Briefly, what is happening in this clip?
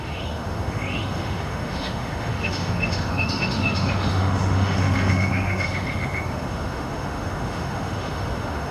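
Bohemian waxwings calling.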